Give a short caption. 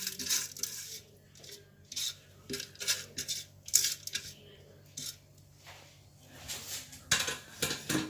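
Metal steamer pot knocking and scraping against a glazed clay serving plate as steamed vermicelli is tipped and pushed out of it by hand.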